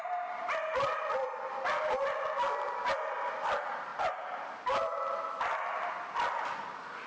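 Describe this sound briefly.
Dogs barking and yipping in rough play, with calls coming one after another in quick bursts and brief lulls, and sharp clicks between them.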